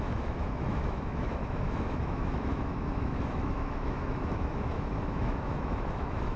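BMW G310 GS motorcycle riding along a road, its engine and the road and air noise making a steady, even rush.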